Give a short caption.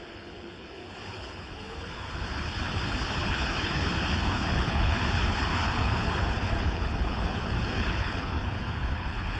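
Jet airliner's engines passing close by.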